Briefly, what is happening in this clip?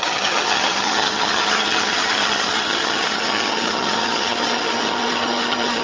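Electric mixer grinder running steadily at full speed, grinding tomato and capsicum into a paste.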